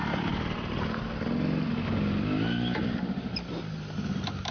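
A motor vehicle engine running, its pitch rising as it revs up from about one and a half seconds in to about three seconds in. A few sharp clicks come near the middle and toward the end.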